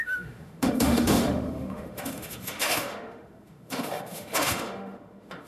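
Cast-iron wok being set down into a steel burner stand: a loud scrape and clatter about half a second in, then several sharp clanks as it is shifted into place. A short high squeak comes just before.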